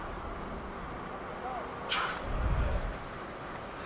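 A short, sharp hiss of compressed air about two seconds in, from a filling-station tyre inflator at a motorcycle's front tyre valve while the tyre pressure is being set. A low rumble follows for about half a second.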